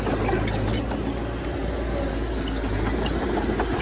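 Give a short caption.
Heavy earthmoving machinery's diesel engine running steadily.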